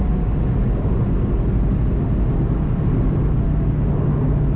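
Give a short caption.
Inside the cabin, a VW Golf 7 GTI TCR's turbocharged four-cylinder engine runs steadily at high speed under heavy road and wind noise, and the car eases off as it slows from about 180 to 145 km/h.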